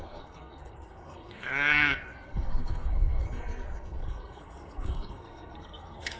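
A single wavering animal call, about half a second long, followed by a couple of seconds of louder low rumbling and a short thud.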